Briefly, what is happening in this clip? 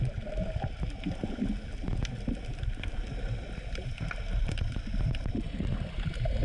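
Underwater sound picked up by a submerged camera: muffled water movement and gurgling, with scattered sharp clicks throughout.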